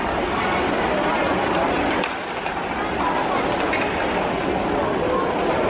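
Ice hockey arena ambience: the crowd chattering and skates scraping on the ice, with one sharp crack of the puck about two seconds in.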